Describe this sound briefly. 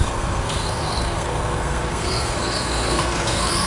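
Electric short course RC trucks racing: high-pitched motor whines that rise and fall as the drivers work the throttle, over a steady rushing noise that grows slowly louder.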